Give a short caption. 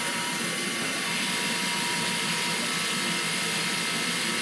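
Electric motor-driven Lego Technic gear train running: a steady mechanical whir with a constant whine.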